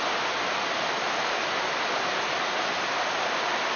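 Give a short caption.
Heavy rain pouring down as a steady rushing hiss, while a CPTM Série 2000 Fase II electric multiple-unit train runs in alongside the platform.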